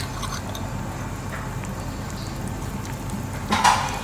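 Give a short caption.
A ladle knocking against the side of a metal pot while short noodles are stirred into the broth.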